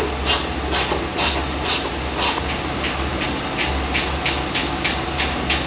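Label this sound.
ratchet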